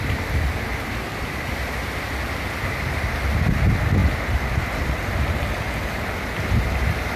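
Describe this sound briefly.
Heavy rain falling steadily, an even hiss, with a few brief low bumps and rumbles in the later part.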